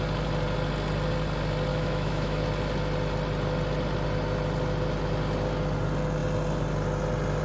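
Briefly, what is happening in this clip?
Massey Ferguson 385 4x4 tractor's diesel engine running steadily under load while it drives a rotavator through the soil.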